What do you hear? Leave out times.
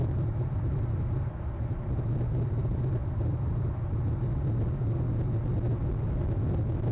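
A steady, unchanging low rumble with a faint hiss above it, picked up by an outdoor webcam's microphone.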